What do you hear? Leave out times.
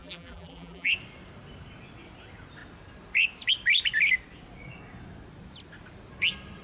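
Red-whiskered bulbul singing.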